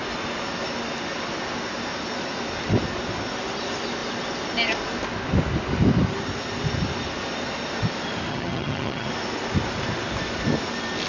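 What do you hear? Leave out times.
Steady outdoor background noise with a few short, faint voices.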